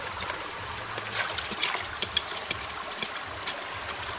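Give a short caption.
Shallow stream running over rocks, with frequent small knocks and splashes as hands scoop and stir gravel and mud in the water.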